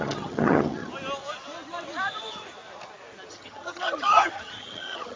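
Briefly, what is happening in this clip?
Voices of spectators and players at a rugby league game, calling out and talking over one another at a distance.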